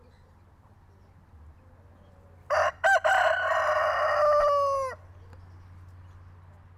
Osek u Teplic, Česká republika - nadražní zuková krajina
domy u dolního nádraží s drůbeží